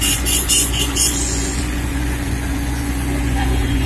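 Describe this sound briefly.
Bobcat skid-steer loader's diesel engine running steadily while it works a backhoe attachment.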